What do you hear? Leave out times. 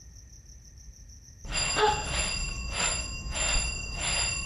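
Crickets chirping steadily.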